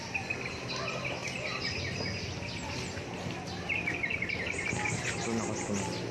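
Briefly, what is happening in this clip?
Rural outdoor ambience with faint birds and insects chirping.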